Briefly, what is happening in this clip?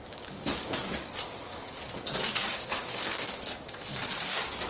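Irregular light rustling, scrabbling and patter of a pet capuchin monkey playing in a fabric hammock, with small knocks and a couple of brief squeaky blips.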